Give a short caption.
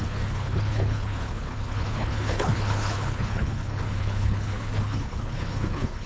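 A dive boat under way: its engine drones steadily and low beneath a hiss of rushing water and wind.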